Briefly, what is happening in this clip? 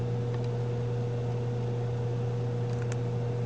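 Steady low mechanical hum with a fixed higher tone above it, unchanging in level and pitch.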